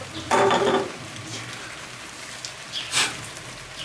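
Short clatter of plates and cutlery about half a second in, and a fainter clink around three seconds in.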